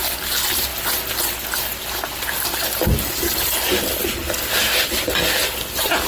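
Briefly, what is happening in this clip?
Dishwashing in a sink full of soapy water: rubber-gloved hands scrub a plastic bowl, with irregular sloshing and splashing and scattered knocks.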